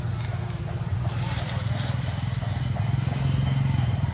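A steady low rumble with a fine rapid pulse, like a motor running, with a thin high whine that stops about a second in.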